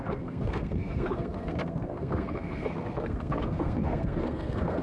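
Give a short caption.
Wind buffeting the microphone over steady water noise: choppy sea slapping and splashing against a small outrigger boat's hull in an irregular stream.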